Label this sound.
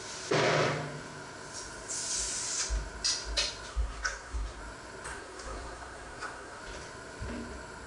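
kitchen tap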